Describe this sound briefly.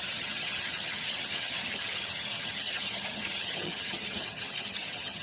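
Sliced onions and garlic frying in mustard oil in a pan, a steady sizzle, stirred now and then with a spatula.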